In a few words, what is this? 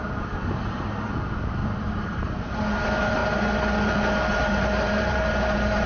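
engine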